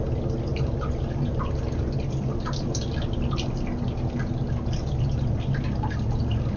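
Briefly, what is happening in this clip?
Water dripping and trickling in scattered irregular drops over a steady low hum.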